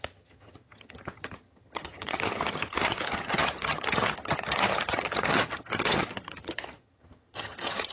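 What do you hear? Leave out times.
Clear plastic packaging bag crinkling and rustling as it is handled and snipped open with scissors.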